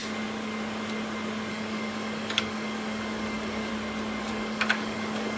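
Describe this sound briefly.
Scattered sharp clicks and clacks of cable connectors being unplugged and a screwdriver working on the metal brackets of a server rack. A steady, even machine hum runs underneath.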